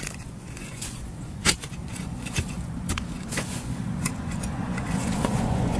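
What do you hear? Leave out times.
A long-handled narrow digging spade striking and scraping into dry red soil, with scattered sharp knocks.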